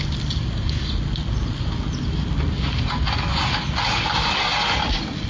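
A few light knocks and rattles as a foil-covered cardboard box oven is opened and a metal muffin tin is handled inside it, then a louder scraping, crinkling stretch about four seconds in as the tin slides out over the foil-lined tray.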